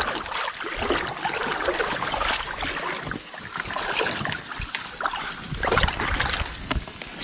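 Paddling a packraft on a small river: water noise with irregular paddle splashes and knocks.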